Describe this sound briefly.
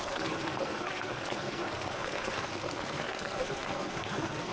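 Steady rush of running water, with a few faint ticks scattered through it.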